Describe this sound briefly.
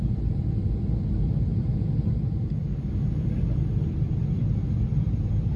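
Jet airliner's engines and airflow heard inside the cabin as a steady low rumble during the landing.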